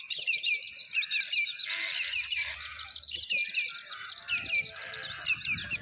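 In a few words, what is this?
birds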